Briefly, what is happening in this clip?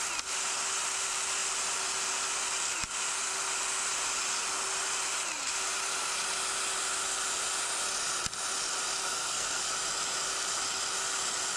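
Cordless drill spinning a wire wheel brush against a Briggs & Stratton cylinder head, scrubbing the head clean. It runs steadily with a few momentary dips.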